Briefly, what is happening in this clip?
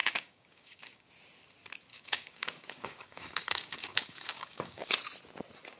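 Clear plastic film being peeled and torn off a phone box.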